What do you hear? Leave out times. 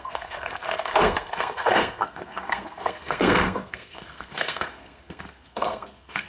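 Cardboard box insert being handled and pulled apart: irregular sharp crackles and knocks.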